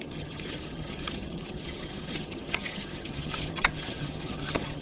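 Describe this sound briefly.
Rubber-gloved fingers spreading wet epoxy resin over a clock's surface and edge: irregular sticky clicks and smacks over a steady low background noise.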